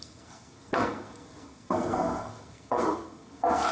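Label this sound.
spatula stirring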